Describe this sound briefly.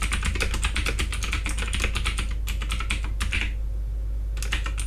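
Computer keyboard typing.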